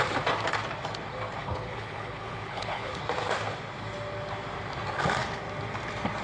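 Hitachi demolition excavator's diesel engine running steadily while timber and debris crack and crash as a building is pulled down; clusters of cracks come near the start, a little after three seconds, around five seconds in and again near the end.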